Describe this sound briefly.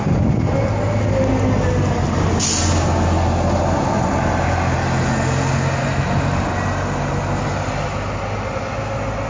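Street traffic: a heavy vehicle's engine drone.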